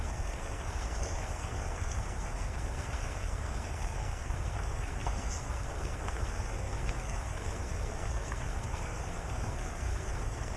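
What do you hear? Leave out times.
Steady soft hush of flowing water in a shallow tidal creek.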